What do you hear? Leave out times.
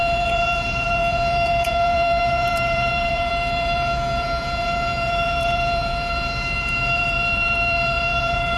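Quarry blast warning siren sounding one steady, unchanging tone ahead of a detonation.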